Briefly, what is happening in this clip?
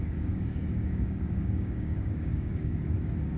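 Airbus A380 cabin noise in the climb after takeoff: a steady low rumble of the jet engines and rushing air heard from a window seat over the wing, with a faint whine above it.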